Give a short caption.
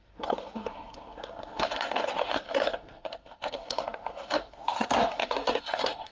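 Toy packaging being handled.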